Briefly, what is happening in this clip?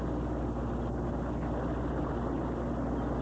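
Commercial fishing boat's engine running steadily: a constant low drone with a hum that swells and fades slightly.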